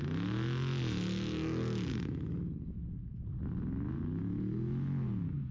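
Dodge Durango R/T's Hemi V8 revving up and back down twice, about two seconds apart. The first rev comes with a loud rushing hiss that cuts off a little over two seconds in.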